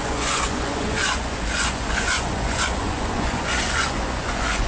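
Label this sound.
footsteps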